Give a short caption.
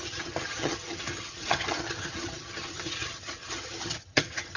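Reformed gym chalk blocks being crushed and crumbled by hand into loose powder: continuous dense crackling and soft crunching, with a few brief breaks.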